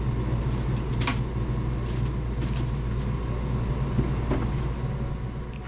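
A steady low mechanical rumble, with a few light clicks and knocks as a small camper's fridge and overhead cabinet are handled; the rumble fades near the end.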